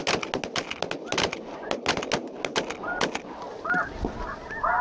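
Snow geese honking, short calls from about three seconds in, over an irregular run of sharp cracks and clicks.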